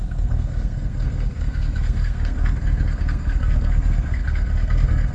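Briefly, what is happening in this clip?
1982 GMC C6500 grain truck's engine running steadily.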